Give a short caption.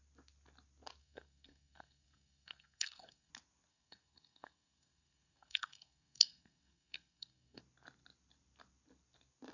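Close-miked chewing and crunching of blue Uzbek edible clay.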